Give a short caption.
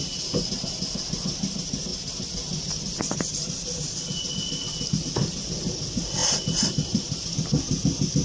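Sandpaper rubbed by hand over a cured gelcoat surface in quick, even back-and-forth strokes: fine-grit (2000) finish sanding of a gelcoat repair.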